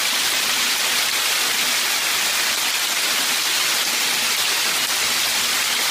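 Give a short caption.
Steady rain: a faint, even hiss with scattered light drop ticks.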